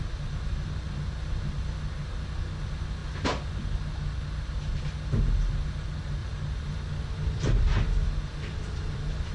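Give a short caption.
A steady low mechanical drone.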